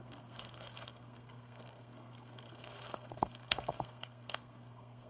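Crab legs being broken open and picked apart by hand: scattered crackles and small clicks, with a quick cluster of sharp snaps about three and a half seconds in.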